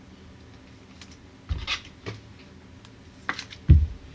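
Four light clicks and knocks of trading cards and plastic card holders being handled on a table, the loudest near the end.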